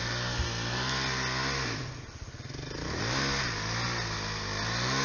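Enduro dirt bike engine running with the revs held fairly steady. About halfway through the revs ease off and then pick back up.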